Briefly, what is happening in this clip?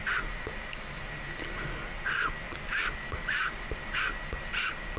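Close-miked ASMR mouth sounds.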